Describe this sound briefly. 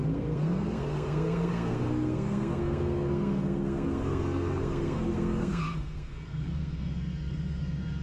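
Twin-turbo Camaro drag car's engine running and revving hard in the staging lanes, its pitch rising and falling.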